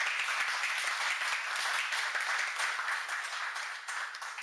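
Audience applauding: dense clapping from many hands, fading away near the end.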